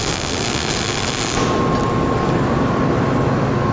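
MIG welding arc in short-circuit transfer running on a steel root pass, then cutting off about one and a half seconds in as the pass is finished; a fainter steady hiss remains.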